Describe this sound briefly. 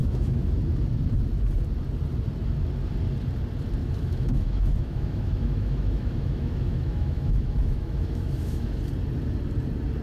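Car driving along a road: a steady low rumble of engine and tyres, with a few brief knocks.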